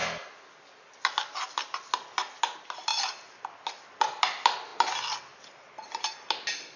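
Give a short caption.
Metal spoon clinking and scraping against a stainless steel saucepan while stirring chia seeds into berry jam, in quick, irregular taps.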